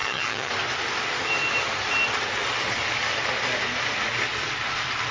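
H0 model freight trains running on the layout, a steady rolling hiss of the running trains and the room. A few short high beeps in the first couple of seconds.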